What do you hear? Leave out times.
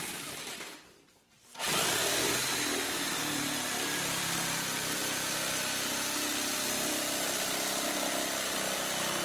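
Handheld electric saw cutting through a plastic car bumper, its motor running steadily with the pitch wandering as the blade takes the load.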